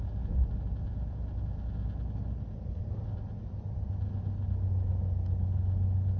train approaching Puttgarden main station (there is only one).
as the train rolls off from the ferry, the motor roars, the rails ratter, and the conductor proves to be multilingual...